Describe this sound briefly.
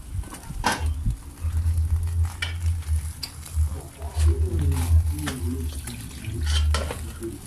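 Metal spoon scraping and clinking against a sauce-coated metal pan, with repeated clatters of cookware as sauce is scraped into a pot.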